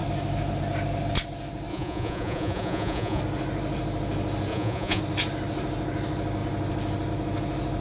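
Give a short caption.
A Pakistani-made Glock 18C-style 9mm pistol being test-fired.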